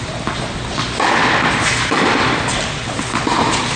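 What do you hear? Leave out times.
Tennis ball being struck by rackets and bouncing on a hard court in a large indoor hall.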